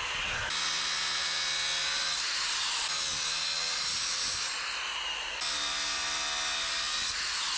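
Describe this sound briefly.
Angle grinder with an abrasive cut-off disc cutting through steel rebar: a loud, steady grinding screech over a motor whine whose pitch dips as the disc bites and recovers between cuts, over several cuts in a row.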